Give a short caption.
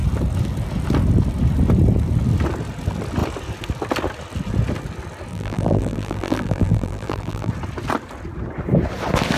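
Bicycle towing a dog trailer along a path, with wind rumbling on the phone's microphone and scattered clicks and knocks from the bike and trailer.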